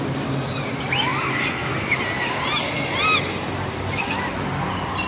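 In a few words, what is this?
animal calls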